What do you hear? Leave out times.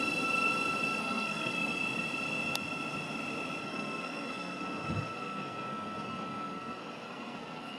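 Thameslink Class 700 electric multiple unit: five evenly spaced door-closing warning beeps.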